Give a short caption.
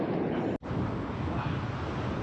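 Ocean surf washing over a rock ledge, with wind buffeting the microphone.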